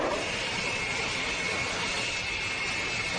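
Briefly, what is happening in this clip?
Jet aircraft in flight, a steady rushing hiss of engine noise.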